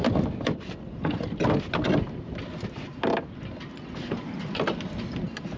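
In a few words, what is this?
outboard motor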